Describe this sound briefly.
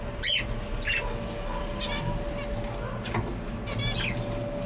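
Small pet parrots giving scattered short, sharp chirps, a few of them brief trills.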